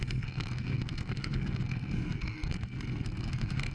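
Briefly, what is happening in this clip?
Mountain bike rolling fast down a rough stony track: a steady low rumble from the tyres on loose stone, with scattered clicks and rattles as the bike jolts over the rocks.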